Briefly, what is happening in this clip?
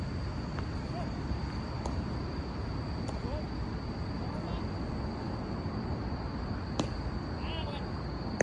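Sharp cracks of baseball infield practice, a bat hitting grounders and balls smacking into gloves, a dozen or so spread irregularly at a distance.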